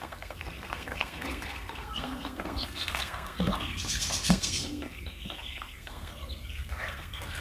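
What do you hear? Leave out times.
A flock of fifteen-day-old chicks peeping and cheeping continuously while they peck at feed.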